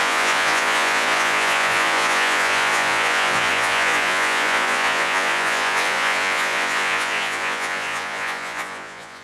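A crowd applauding steadily, fading out over the last two seconds.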